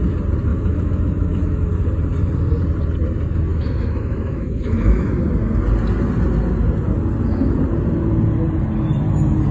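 Garbage truck's engine running as the truck pulls slowly away: a steady low rumble that swells slightly near the end.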